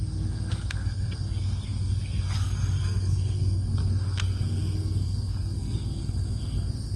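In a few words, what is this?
insects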